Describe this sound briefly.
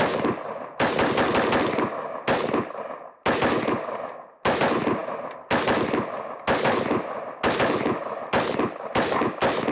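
Daniel Defense MK18 pistol with a 10.3-inch barrel firing 5.56 mm rounds in rapid semi-automatic fire, a long string of loud shots, many in quick pairs, each trailing a short echo. The gun cycles through the magazine with no malfunctions.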